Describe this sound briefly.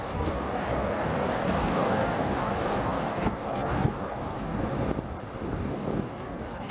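City street traffic with Vienna trams running on street track among passing cars, a steady low rumble.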